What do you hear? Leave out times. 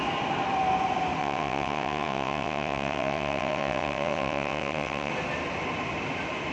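Electric metro train pulling into the platform: steady running noise of wheels and equipment.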